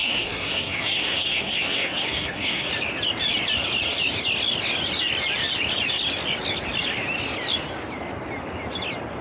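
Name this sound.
birds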